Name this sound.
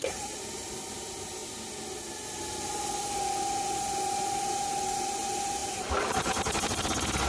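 golf cart starter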